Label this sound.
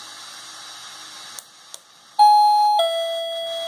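doorbell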